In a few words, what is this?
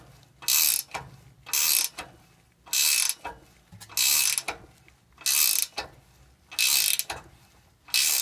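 ratcheting wrench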